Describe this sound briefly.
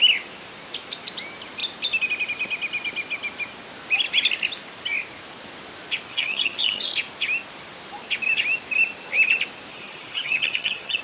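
Birds chirping and calling in many short notes and quick trills.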